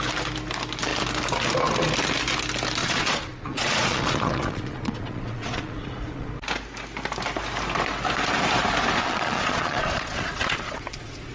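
Plastic bag of sugar snap peas crinkling as the pods are tipped into a heated nonstick skillet, with crackly rustling and small clicks of pods landing and shifting in the pan, in several bursts.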